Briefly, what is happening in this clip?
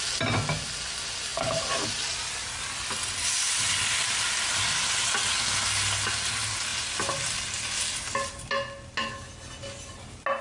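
Stir-fried vegetables sizzling in a stainless steel skillet just taken off the heat, stirred with a wooden spatula.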